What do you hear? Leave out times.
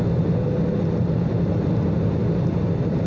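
Steady cabin noise inside an Airbus A320 airliner descending on approach: engine hum and airflow rushing past the fuselage, with a constant low drone.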